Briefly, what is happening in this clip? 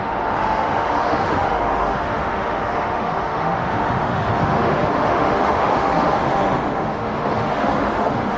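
Steady noise of passing motorway traffic: heavy lorries and cars going by at speed, tyre and engine noise that swells and eases as each vehicle passes.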